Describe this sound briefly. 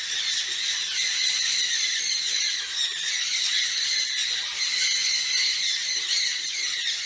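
A flock of sun and jenday conures screeching constantly, many shrill calls overlapping without a break.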